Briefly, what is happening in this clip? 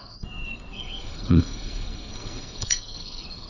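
Rural outdoor ambience: a pulsing high insect drone comes and goes.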